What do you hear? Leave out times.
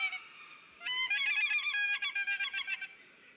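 Polycarbonate plastic goose call blown in runs of rapid honks imitating geese. There are three runs with short pauses between them, and each note breaks sharply upward in pitch.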